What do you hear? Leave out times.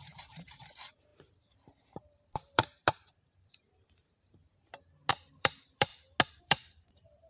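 Large knife blade chopping and notching a green bamboo tube.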